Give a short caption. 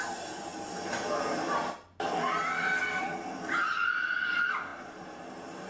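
Raised voices in a struggle.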